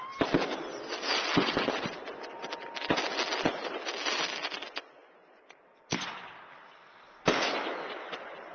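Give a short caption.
Fireworks display: a string of sharp bangs from aerial shells bursting, with crackling and hissing between them.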